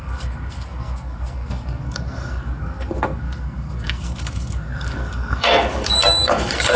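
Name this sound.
hammer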